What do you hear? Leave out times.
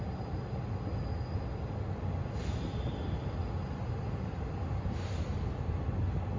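Passenger train running slowly, heard from an open coach window: a steady rolling rumble of wheels on rail with high wheel squeals coming and going.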